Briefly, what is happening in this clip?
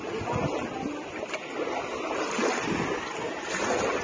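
Wind on the microphone and small waves washing on the shore.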